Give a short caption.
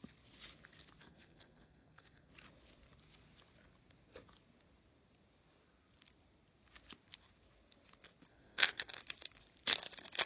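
Hands working glossy slime: it is squeezed, stretched and pulled apart, giving short sticky squelches and longer runs of crackling and tearing.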